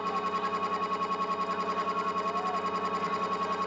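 An amplified sustained chord from the band, held at one pitch and pulsing evenly about eight times a second like a tremolo, then cut off abruptly.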